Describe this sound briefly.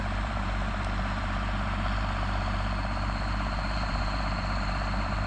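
Case MX 110 tractor's diesel engine running steadily as it works across the field spreading slurry through an umbilical hose, growing slightly louder as it approaches.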